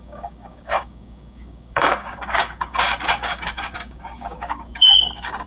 Sound effects > Objects / House appliances
Rubbing a Pencil against Domino's Pizza Box
I had no other cardboard object in the house so I got a pencil and my laptop and went downstairs to the kitchen and went up to the pizza and started rubbing the pencil against the outside of the lid of the Domino's Pizza Box which is slightly open (which the box is made out of cardboard and Domino's is the name of the brand that made the pizza and box) the pizza box was on the downstairs counter which is made out of granite i think
Dare2025-10, pizza